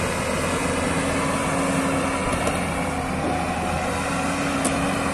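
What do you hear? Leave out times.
JCB 205 tracked excavator's diesel engine running steadily under hydraulic load as the boom and bucket move.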